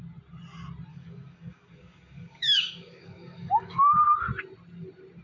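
Indian ringneck parakeet calls. About two seconds in there is a short, sharp falling call, and a second later a louder whistle that rises, holds steady and turns up at the end.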